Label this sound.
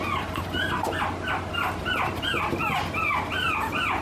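puppy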